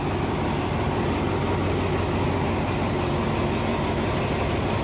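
Diesel locomotive idling beside the platform: a loud, steady engine drone.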